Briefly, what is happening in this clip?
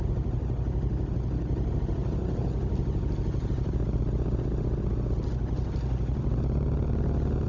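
Yamaha MT-07's parallel-twin engine running at low speed through an aftermarket muffler with an outlet of almost 4 inches, giving a loud, deep rumble.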